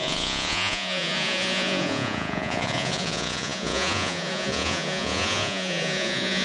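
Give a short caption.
Large MS070 two-stroke chainsaw running and cutting wood, its engine pitch rising and falling over and over as the throttle is opened and eased.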